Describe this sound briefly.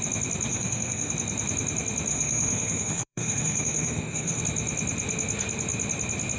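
Insects trilling steadily: a high, fast-pulsing chirr at several pitches at once.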